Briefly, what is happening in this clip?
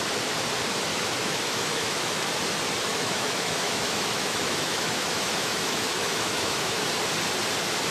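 Small waterfall spilling over rock ledges into a pool.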